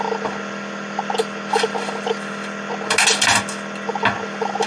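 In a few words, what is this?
scratching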